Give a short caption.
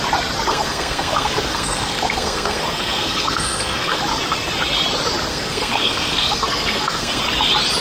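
A small forest stream trickling steadily over rocks.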